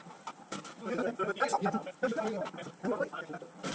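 A man's voice talking indistinctly, with a single sharp knock just before the end.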